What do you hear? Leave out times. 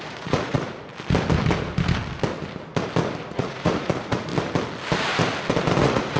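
Professional fireworks display.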